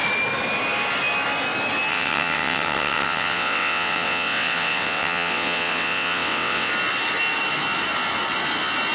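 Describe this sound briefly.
Twin jet engines of an Airbus A320-family airliner spooling up to takeoff thrust.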